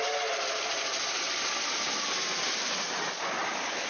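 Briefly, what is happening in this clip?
Victorian Railways R class steam locomotive R711 sounding its chime whistle, a chord of several tones.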